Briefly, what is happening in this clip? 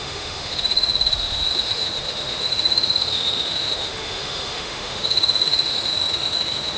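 Cicadas singing.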